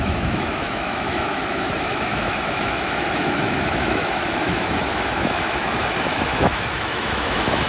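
Storm-swell surf breaking and washing up a rocky beach: a steady rush of whitewater, mixed with low rumbling wind buffeting the microphone. A single short knock about six and a half seconds in.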